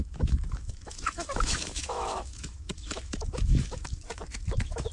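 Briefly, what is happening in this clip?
Chickens clucking, with a few short, higher calls now and then, over a low rumbling noise that swells at times.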